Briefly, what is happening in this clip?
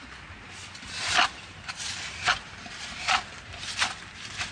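Aluminium legs of a bamboo folding camping table being unfolded and locked, with a series of sharp clicks and knocks from the leg joints.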